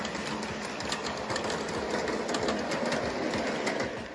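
Cars of a 7½-inch gauge ride-on miniature train rolling past on the track, a continuous rumble with a rapid run of clicks from steel wheels over the rail joints.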